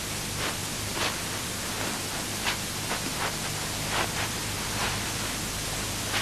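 Steady hiss and low hum of an old videotaped soundtrack. Faint, soft rustles of clothing are scattered through it, a second or more apart, as a woman puts on a dress.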